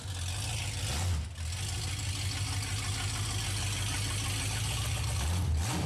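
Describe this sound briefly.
Lifted pickup truck's engine running at a steady idle, with repeated short revs of the throttle.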